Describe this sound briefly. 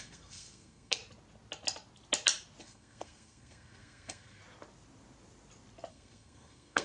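Scattered light metal clicks and clinks at irregular spacing, from a ring spanner being fitted and worked on the shaft nut of a 26cc two-stroke weed eater engine.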